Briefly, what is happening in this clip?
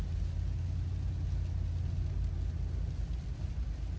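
Steady low road and engine rumble inside the cabin of a 2008 Lexus GX470, its V8 cruising on a wet highway.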